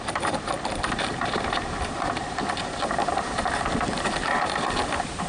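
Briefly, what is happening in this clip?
G-scale Aristocraft ALCO FA1 model locomotive running, its electric motor giving a steady whine while the wheels clatter and click irregularly over the track; the locomotive's front truck is off the rails.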